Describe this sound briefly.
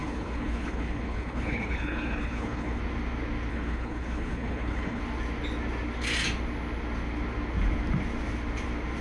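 JR 205-series electric commuter train running, heard from inside the car: a steady low rumble of wheels on rail and traction gear.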